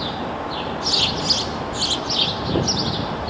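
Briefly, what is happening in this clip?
House sparrow chirping steadily.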